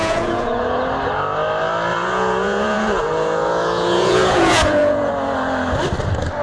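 Ferrari 599 GTO's V12 engine accelerating hard, its pitch climbing through the revs, dropping sharply on an upshift about three seconds in, then climbing again before it eases off. Near the end the sound briefly cuts out.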